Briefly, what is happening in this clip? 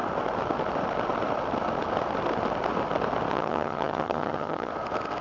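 Two-stroke microlight engine and propeller running steadily in flight, heard from the open cockpit mixed with wind rush, with a thin steady whine over the drone.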